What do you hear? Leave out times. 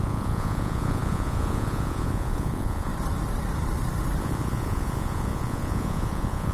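Steady rushing noise of a motorcycle on the move: engine and road noise mixed with wind on the microphone, unbroken throughout.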